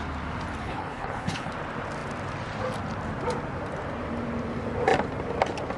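Steady outdoor background noise with a few light clicks and taps; the sharpest comes about five and a half seconds in.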